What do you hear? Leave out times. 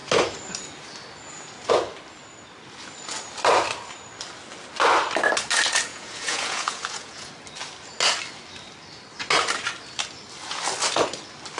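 Hatchet chopping a small log on a wooden chopping block.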